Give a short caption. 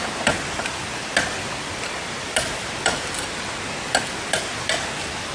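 A series of sharp, short taps or knocks, about a dozen at uneven gaps, some with a faint ring after them.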